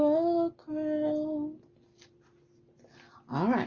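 A woman singing solo, holding the last two long notes of a hymn's final line, then falling silent; a brief vocal sound comes near the end.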